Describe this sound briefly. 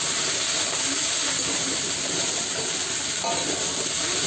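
Potato and cauliflower pieces sizzling in hot oil in a steel karahi, stirred and turned with a spatula that scrapes and now and then clicks sharply against the pan.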